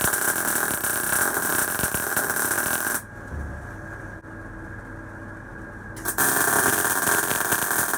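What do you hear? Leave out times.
MIG welding arc from an Uptime MIG160 inverter welder running 0.8 mm solid wire under argon/CO2 gas on mild steel.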